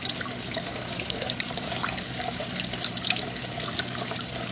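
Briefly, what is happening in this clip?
Small waterfall trickling and splashing over rocks into a garden pond, steady throughout, with a steady low hum underneath.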